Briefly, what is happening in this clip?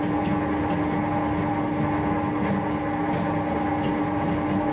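Baguette moulding machine running with a steady, even hum, carrying two clear steady tones, a low one and a higher one, with a few faint ticks over it.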